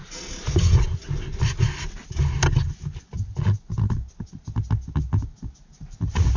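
Irregular low rumble buffeting the camera's microphone in gusts, with a few light clicks and knocks.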